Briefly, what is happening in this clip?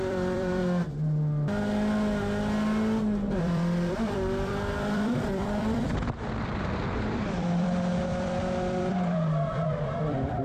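Drift car's engine heard from inside the cabin, held high in the revs while its pitch keeps rising and falling as the throttle is worked through drifts.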